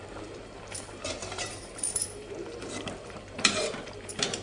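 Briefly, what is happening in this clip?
Steel ladle stirring thick curry in an aluminium pot, with irregular clinks and scrapes of metal on metal against the pot's sides.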